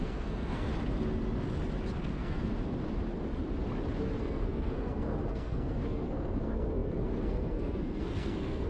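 Sea rushing and breaking along the hull of a Contessa 35 sailboat under sail in rough water, mixed with wind buffeting the microphone. A loud, steady rush without a break.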